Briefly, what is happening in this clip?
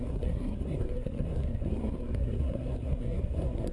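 Car engine running hard with road and wind noise, heard from inside the cabin while lapping a race track at speed.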